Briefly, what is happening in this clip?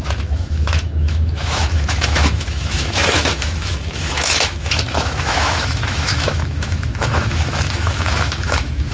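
Plastic mailer bag being handled and opened.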